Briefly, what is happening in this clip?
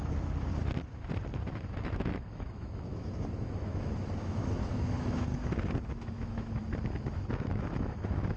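Harley-Davidson Street Bob's V-twin engine running while under way.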